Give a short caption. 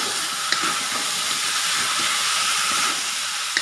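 Raw chicken pieces, just added, sizzling in hot oil in a wok as a spatula stirs them through onions and potatoes.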